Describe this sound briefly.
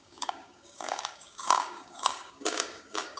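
Dry baked clay crunching and crackling close to the microphone.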